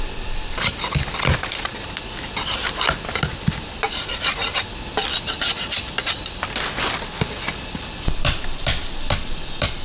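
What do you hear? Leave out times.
Machete chopping and splitting bamboo: a long run of separate sharp knocks and cracks at irregular intervals, with stretches of quicker, lighter clattering.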